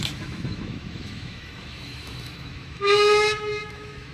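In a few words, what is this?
locomotive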